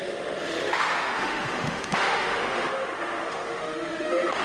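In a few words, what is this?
knocks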